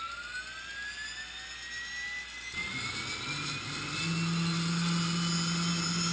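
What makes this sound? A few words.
helicopter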